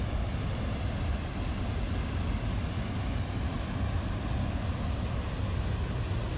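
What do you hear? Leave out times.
A river waterfall in strong flow, a steady rush of water pouring over a rock ledge with a deep low rumble underneath.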